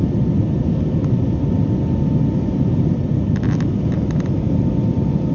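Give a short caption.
Steady cabin roar of an Airbus A320-family airliner climbing after takeoff.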